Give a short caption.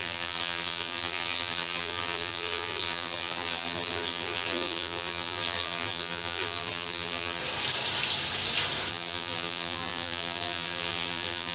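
Koi fish (climbing perch) shallow-frying in hot oil in a non-stick frying pan: a steady sizzle with scattered crackles and pops.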